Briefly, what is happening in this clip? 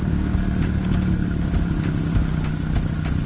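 A deep, steady low rumble with a faint hum in it and scattered light clicks throughout.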